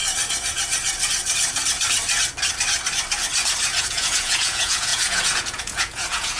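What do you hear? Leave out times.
A spoon stirring and scraping powdered gelatin into water in a ceramic bowl.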